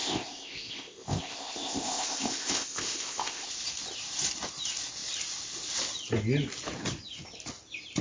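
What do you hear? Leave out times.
Dry chopped sugarcane and grass forage rustling and crackling as it is tossed and mixed by hand, in irregular handfuls.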